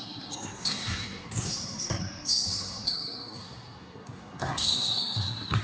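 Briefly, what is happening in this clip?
Basketball bouncing on a hardwood gym floor, dribbled in a run of thumps, with short high-pitched sneaker squeaks from players cutting on the court. The sounds echo around a large hall.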